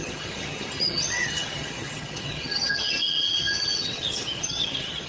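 Forest ambience: several birds chirping and whistling over a steady background hiss, with a busier stretch of calls in the middle.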